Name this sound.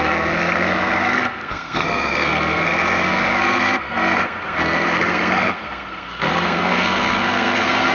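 truck engine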